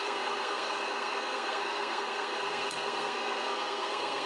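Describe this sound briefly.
Radio-controlled mobile crane winching up an overturned model concrete mixer truck.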